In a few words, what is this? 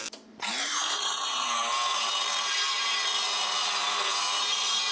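angle grinder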